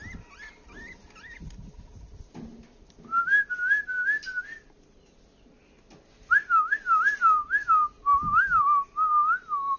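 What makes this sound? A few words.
whistling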